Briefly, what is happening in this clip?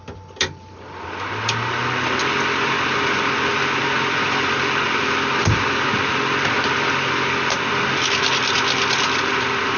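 A quick run of sharp clicks.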